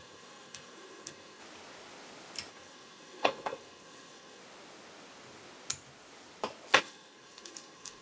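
Irregular light clicks and taps from hands working at a fly-tying vise, with a steady faint hiss underneath. The few loudest clicks come in the second half.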